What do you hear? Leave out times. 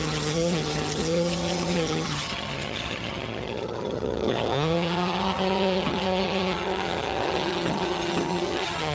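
Gas brush trimmer's two-stroke engine running at full throttle with the string head whipping through grass.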